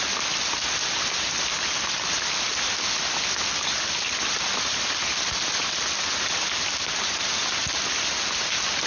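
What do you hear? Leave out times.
Steady rain falling, with scattered single drops ticking now and then.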